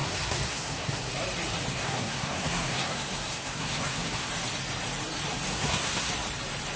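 Muddy water gushing and splashing up out of a borewell, over a steady machine hum.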